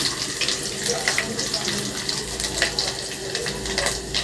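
Chopped onion and garlic sizzling in hot oil in a frying pan, with scattered crackles, as a wooden spatula moves them about.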